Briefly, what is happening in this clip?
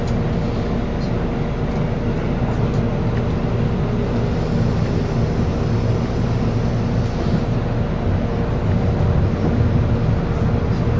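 Keihan limited express train running between stations, heard from inside the passenger car: a steady rumble with a low hum and a few faint ticks.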